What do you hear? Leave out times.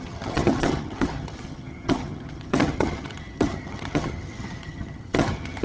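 Distant gunfire from several shooters on an outdoor firing line: a dozen or so sharp shots at irregular intervals, some with a short echo.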